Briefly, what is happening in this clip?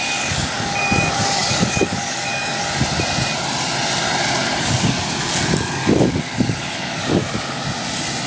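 Laverda M310MCS combine harvester running.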